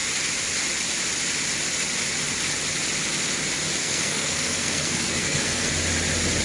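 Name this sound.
road traffic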